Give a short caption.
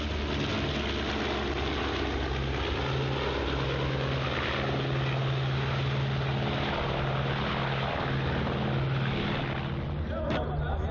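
Martin Mars flying boat's four Wright R-3350 radial piston engines droning in a low pass.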